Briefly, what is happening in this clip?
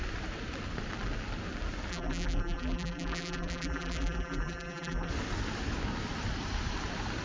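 Steady rain falling.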